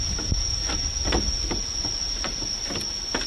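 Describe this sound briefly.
A steady high-pitched insect drone over forest ambience.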